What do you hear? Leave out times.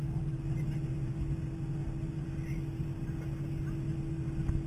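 Airliner cabin noise on the ground: a steady low hum with two held tones from the aircraft's engines and air systems, unchanging throughout.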